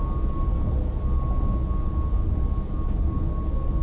a huge moving staircase on the 4th floor of the building leading to the office level.
international city scapes - social ambiences and topographic field recordings